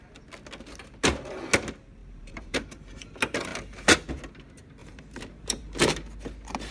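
Plastic clicks, knocks and clunks from an HP Laser MFP printer's cover and inner parts being opened and handled, with the sharpest knocks about 1.1, 1.6, 3.9 and 5.5 seconds in.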